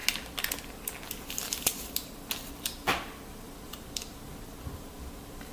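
A ramen seasoning packet crinkling and being torn open by hand: a run of small crackles and clicks, with one longer tearing swish about three seconds in, then it goes quiet.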